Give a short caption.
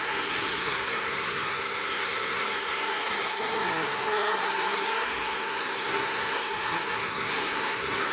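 Electric hand mixer running steadily, its beaters whipping egg whites into meringue.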